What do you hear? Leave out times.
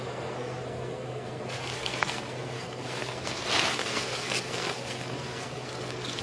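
Plastic trash bags, plastic wrap and cardboard rustling and crinkling as gloved hands rummage through a dumpster, in irregular bursts, over a steady low hum.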